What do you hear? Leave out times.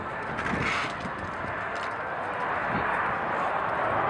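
Jet engine of a single-engine HAL Tejas fighter passing in a display.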